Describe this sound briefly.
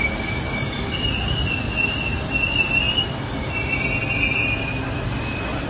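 A regional passenger train hauled by an E464 electric locomotive rolls slowly in and brakes toward a stop, with a steady rumble of wheels on rail.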